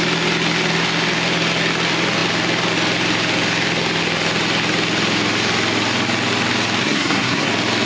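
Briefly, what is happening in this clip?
Portable bandsaw mill (MechMaxx SM-26) running its engine hard while the band blade saws through a walnut log: a steady engine drone under a dense hiss of cutting.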